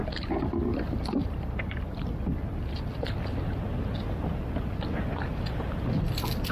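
Scattered small clicks and knocks of a freshly caught grinner and its lure being handled and unhooked by hand, over a steady low wash of water and wind around the kayak.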